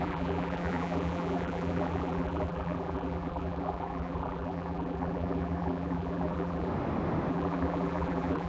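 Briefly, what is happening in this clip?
Steady rush of city road traffic, a continuous noise with a low hum underneath.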